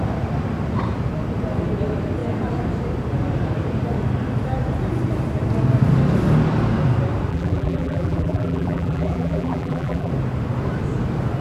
Rue Roger Verlomme, Paris, France - AMB PARIS EVENING RUE ROGER VERLOMME MS SCHOEPS MATRICED
This is a recording of a small cobbled street in the 3th Paris district during evening. I used Schoeps MS microphones (CMC5 - MK4 - MK8).
Île-de-France, France métropolitaine, France, February 2022